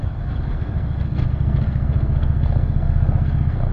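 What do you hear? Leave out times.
Cruiser motorcycle's engine running steadily at road speed, heard from the rider's seat.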